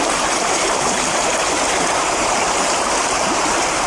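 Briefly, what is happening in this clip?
Mountain river babbling: a steady rush of flowing water.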